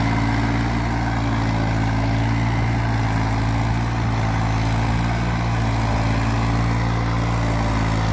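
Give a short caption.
New Holland 3630 tractor's three-cylinder diesel engine running steadily under load while pulling a tined cultivator through the soil. It is heard close up, with a deep, even hum that holds the same pitch throughout.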